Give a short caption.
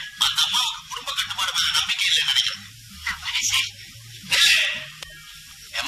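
Speech only: dialogue between characters on a thin, hissy old film soundtrack.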